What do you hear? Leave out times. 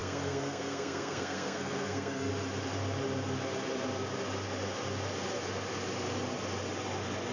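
Propeller engines of four Extra 300 aerobatic aircraft of The Blades display team, a steady drone with an even stack of engine tones as they fly in close formation.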